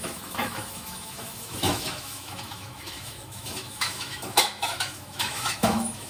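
Dishes and pans knocking and clinking as they are hand-washed at a kitchen sink: a handful of sharp clatters, the loudest about one and a half seconds in and again near the end.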